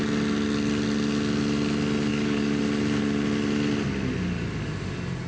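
Rice combine harvester diesel engine held at high revs under heavy load while towing a second harvester bogged down in the mud by chain. About four seconds in, the steady engine note breaks off, the revs drop and the sound fades.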